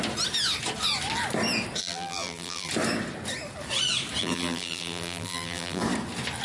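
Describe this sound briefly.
A flock of parakeets chattering and squawking while feeding, with many overlapping short chirps and squeals.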